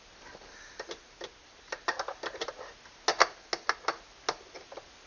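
A string of light, irregular metal clicks and taps, about fifteen of them, from hands handling small steering hardware. They start about half a second in, and the loudest pair comes near the middle.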